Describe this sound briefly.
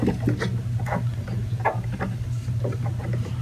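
Small irregular plastic clicks and taps as an RC jet boat's steering link rod and ball end are worked into place by hand, over a steady low hum.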